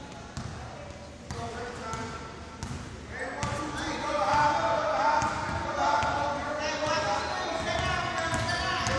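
Basketball dribbled on a hardwood gym floor, giving a few sharp bounces, with voices calling out in the gym that grow louder about halfway through.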